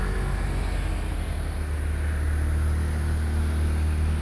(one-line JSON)
{"title": "wugu, New Taipei City - Soldiers running cries", "date": "2012-07-03 17:40:00", "latitude": "25.08", "longitude": "121.43", "altitude": "55", "timezone": "Asia/Taipei"}